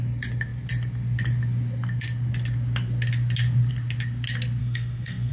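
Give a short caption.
Clear ice sphere clinking against the inside of a glass tumbler as the stirred old fashioned is lifted and tilted.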